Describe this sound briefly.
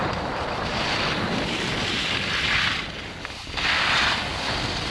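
Wind rushing over the microphone together with the hiss and scrape of edges sliding over groomed, packed snow during a fast downhill run.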